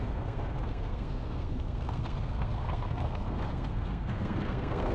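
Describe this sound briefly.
Heavy wind buffeting on an action-camera microphone while riding a small motorcycle, with the engine running underneath.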